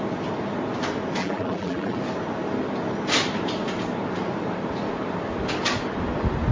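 Steady background hum and hiss with a few sharp clicks and knocks, the loudest about three seconds in and two close together near the end.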